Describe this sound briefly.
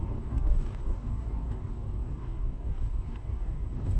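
Steady low rumble of a car on the move: road and engine noise.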